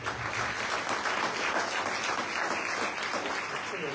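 Audience applauding, starting suddenly and going on steadily.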